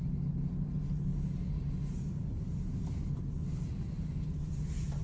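Cabin drone of a BMW 316i E36 Compact's four-cylinder engine and road noise while driving at a steady pace. The engine note holds constant, with no revving or gear change.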